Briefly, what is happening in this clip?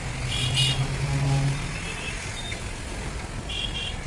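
Steady background road-traffic rumble with a few short vehicle horn toots.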